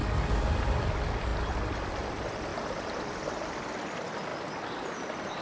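Rushing water of a rocky forest stream: white-water rapids pouring over stones in a steady rush.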